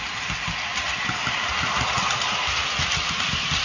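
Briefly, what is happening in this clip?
Bachmann OO gauge Class 90 model electric locomotive running with its DCC sound, hauling container wagons whose wheels rattle over the track.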